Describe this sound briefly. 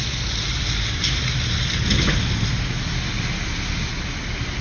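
Wind buffeting the microphone: a steady low rumble.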